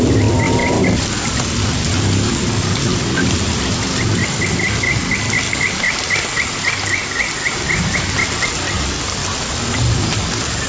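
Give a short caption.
Steady rain with a low rumble like distant thunder.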